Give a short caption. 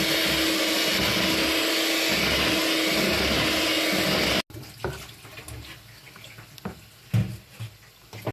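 Electric hand mixer running steadily, its beaters whisking thin pancake batter in a plastic bowl.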